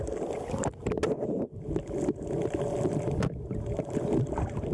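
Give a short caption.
Muffled underwater rush and churning of water over a waterproof camera held by a swimming snorkeler, recorded from under the surface, with scattered clicks and bubbling.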